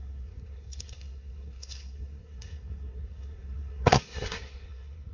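Rifle volley from a funeral firing party: one sharp crack of the rifles going off together about four seconds in, echoing briefly. It is one volley of the three-volley salute fired at a military funeral.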